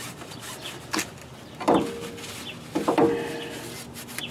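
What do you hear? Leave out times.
Hand work at a bare wheel hub: scattered metal clinks and knocks of tools and parts, a few ringing briefly, with rags rubbing and wiping in between.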